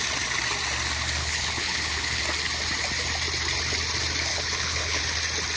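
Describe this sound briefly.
Water running steadily into a garden koi pond from a hose-fed outlet, splashing at the surface.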